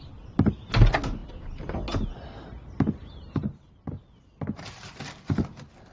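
Hurried footsteps and a door being opened, with a series of sharp wooden knocks and a brief sliding, rustling scrape about four and a half seconds in.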